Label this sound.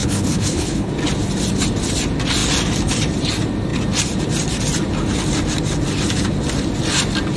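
scrubbing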